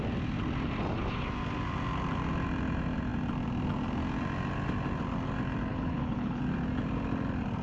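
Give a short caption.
Dirt bike engine running under throttle as the bike is ridden along a trail.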